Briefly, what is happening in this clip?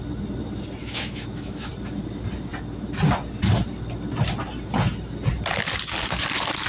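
Scattered small clicks and knocks of kitchen handling.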